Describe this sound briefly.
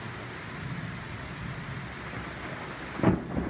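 Thunderstorm: steady heavy rain, with thunder.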